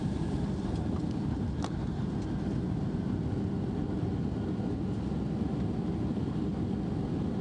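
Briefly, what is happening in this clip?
Boeing 757-200 cabin noise during the landing: a steady, loud roar of engines and airflow.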